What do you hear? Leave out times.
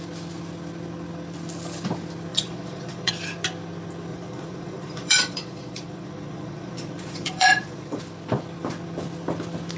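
Knife and fork clinking and scraping on a plate while cutting roast pork shank. Scattered light clicks.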